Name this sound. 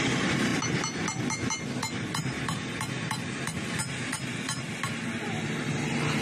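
hammer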